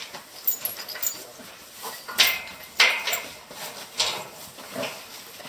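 Cattle moving about in a barn stall as they are handled: scattered knocks and shuffles, loudest about two and a half and three seconds in.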